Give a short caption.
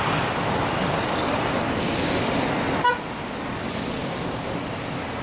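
ATR 72-600 turboprop taxiing, its Pratt & Whitney PW127M engines and propellers running steadily with a low, even propeller hum.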